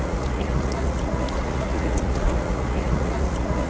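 Steady background noise of a small eatery, with a few faint light clicks scattered through it.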